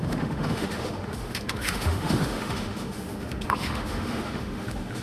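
Water splashing and lapping against a kayak's hull as it moves along the river, with a few sharper splashes around two seconds in.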